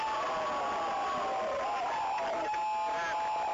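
A club audience cheering and whooping loudly, many voices shouting over one another, starting abruptly.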